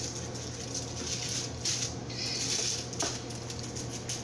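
Plastic seasoning shaker shaken over fish on foil, the granules rattling and pattering out in several short bursts. A sharp click comes about three seconds in, over a steady low hum.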